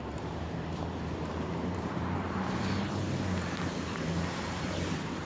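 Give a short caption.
Road traffic noise: a steady low hum of passing vehicles.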